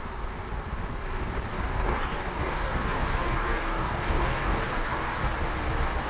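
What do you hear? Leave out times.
1996 Chevy K1500's 6.5-litre turbo diesel running through a straight-piped 4-inch turbo-back exhaust: a deep engine rumble under a high turbocharger whistle.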